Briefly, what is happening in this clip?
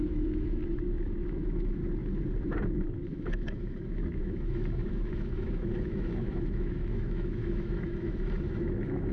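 Steady rush of wind and rolling tyre noise while a mountain bike is ridden at speed, with a few sharp clicks and knocks from the bike over bumps.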